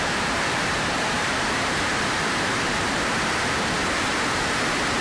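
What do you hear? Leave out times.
Radio-controlled model plane in flight heard from its own onboard camera: a loud, steady rush of engine noise and air over the airframe, with a faint steady whine high up.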